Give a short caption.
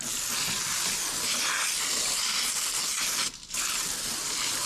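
Garden hose spray nozzle blasting water onto a flounder on a fillet table.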